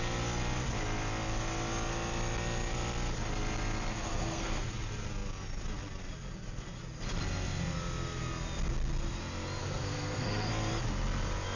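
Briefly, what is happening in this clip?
Mosler MT900 race car's V8 heard from inside the cockpit, accelerating hard and changing up through the gears.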